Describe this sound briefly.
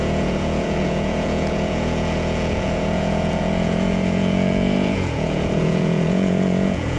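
Yamaha 450 dirt bike's single-cylinder four-stroke engine running under way.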